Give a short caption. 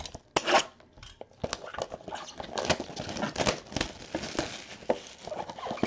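2017 Donruss Optic football trading cards and their pack wrappers handled at close range.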